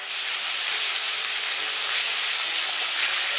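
Onion and spice masala frying in oil in a metal karahi, a steady sizzle, with a spatula stirring it through the pan.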